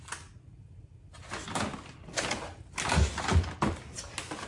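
Rummaging in a kitchen cabinet: a few light knocks, then a plastic bag of dog treats crinkling as it is pulled out, with two dull thumps about three seconds in.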